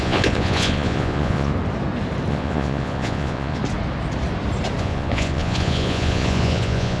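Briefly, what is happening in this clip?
Wind rushing over a body-worn camera and tyre noise from an electric bike ridden along a road.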